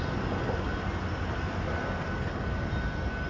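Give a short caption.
Union Pacific diesel locomotives running as they haul a freight train slowly past, with a steady low engine rumble.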